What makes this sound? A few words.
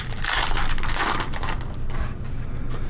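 card pack wrapper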